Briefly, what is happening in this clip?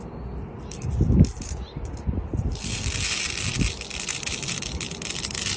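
White squishy stress ball pressed by hand onto a pin art toy of red plastic pins. First come a few dull handling thumps.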